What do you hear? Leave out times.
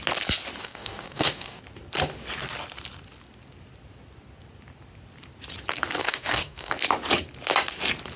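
Glossy slime being squeezed and stretched by hand, giving irregular runs of sharp sticky pops and clicks.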